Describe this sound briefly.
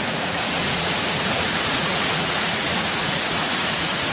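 Creek water rushing over rock ledges and small cascades, a steady, unbroken rush.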